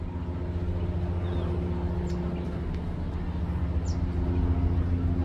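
Steady low mechanical hum that slowly grows louder, with about four short, high bird chirps spread through it.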